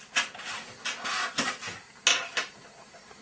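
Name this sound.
cat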